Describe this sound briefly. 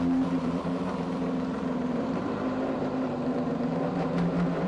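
A small petrol engine on a roller starter runs steadily.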